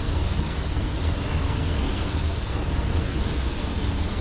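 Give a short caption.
Iwata WS-400 Series 2 spray gun spraying silver metallic base coat, a compressed-air hiss.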